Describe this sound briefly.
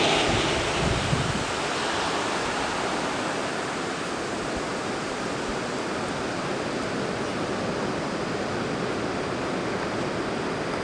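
Tropical-storm wind gusting through leafy trees.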